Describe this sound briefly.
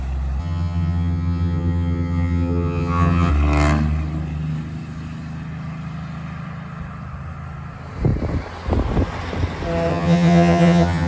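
Diesel semi-truck engines running as the trucks pull away and pass, with several blasts of a multi-tone truck air horn.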